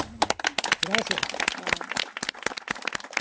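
A small group clapping: many irregular, separate hand claps, with faint voices underneath.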